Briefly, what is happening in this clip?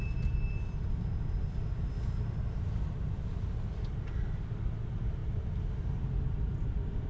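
Steady low rumble of a 31-foot RV's engine and road noise, heard from inside the cab as it creeps along in city traffic.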